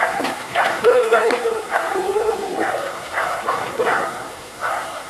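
A dog barking over and over, about two barks a second, with a short pause around four and a half seconds in.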